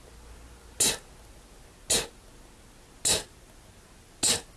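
A man's voice making the unvoiced short 't' sound on its own four times, about a second apart: crisp breathy puffs with no vowel after them.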